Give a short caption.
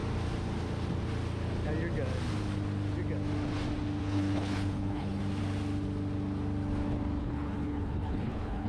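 Motorboat engine running steadily at speed, with water rushing and splashing along the hull.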